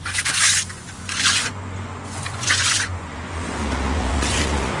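Steel masonry trowels scraping, in four short strokes about a second apart, over a low steady hum.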